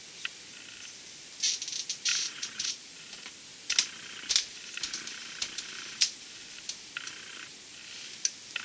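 Old transmission fluid draining from a torque converter's drain hole into a small pot: a thin stream trickling in and out, with scattered sharp clicks or splashes, the loudest about one and a half to two and a half, three and a half to four and a half and six seconds in.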